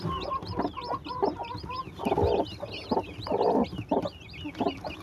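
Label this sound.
chicks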